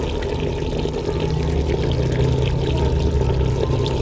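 Potato-and-cauliflower curry simmering in an open clay pot: a steady bubbling with scattered small pops.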